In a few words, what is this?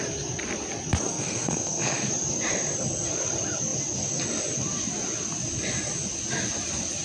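insects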